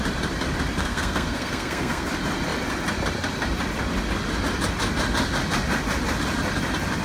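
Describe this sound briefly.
A freight train's empty coal hopper cars rolling past: a steady rumble with the wheels clicking and clacking over the rails.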